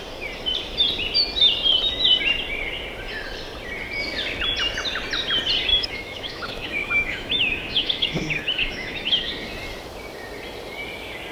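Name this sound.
birds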